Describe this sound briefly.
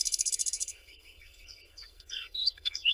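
Songbirds singing.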